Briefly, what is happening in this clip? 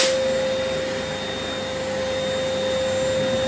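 A steady, high-pitched electrical whine over faint hiss.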